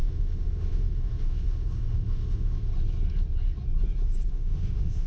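Dacia Duster driving on an unpaved mountain track, its engine and tyres heard from inside the cabin as a steady low rumble.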